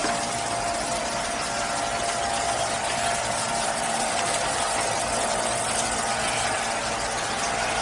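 A steady, faint mechanical hum with two held tones, one high and one low, over an even background hiss.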